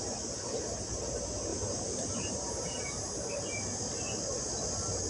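Evening chorus of crickets and cicadas, a steady high-pitched shrill, over the low steady hum of an air conditioner. A few faint short chirps come through about halfway in.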